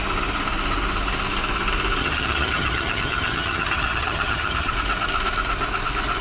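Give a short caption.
Ecovacs DEEBOT T9+ robot vacuum running while it vacuums and mops, a steady motor hum with a high whine.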